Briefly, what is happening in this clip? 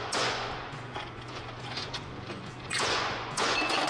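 Metal clanks and thuds from a lever-operated hand press and clutch parts being handled, about a dozen irregular knocks over a steady low machine hum.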